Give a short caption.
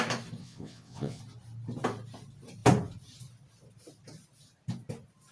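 A whiteboard on a stand being moved and set up: a series of irregular knocks and bumps of the board and its frame.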